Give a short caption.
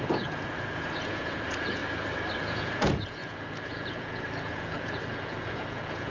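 Citroën Xantia car running at low speed and stopping on a dirt lane, with a steady engine hum.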